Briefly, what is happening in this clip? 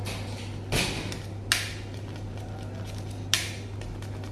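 Metal palette knife clicking and scraping against a stainless steel bowl and the worktop while scooping and spreading buttercream: a series of irregular sharp clicks.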